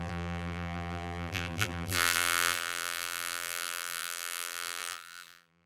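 Cordless impact wrench hammering on the 18 mm motor-mount nut for about three seconds, then spinning down, to break the nut loose and run it off. A steady low hum and a couple of sharp clicks come before it starts.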